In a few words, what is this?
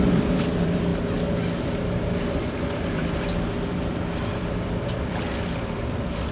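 speedboat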